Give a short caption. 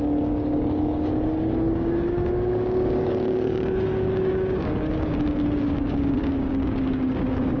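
Motorcycle engine running at road speed under wind and road rush, its pitch following the throttle.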